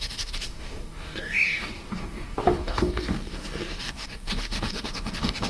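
Paper tissue damp with mineral turpentine rubbed back and forth over a graphics card's GPU die, a papery scrubbing of many short scratchy strokes as old, dried-out thermal paste is wiped off.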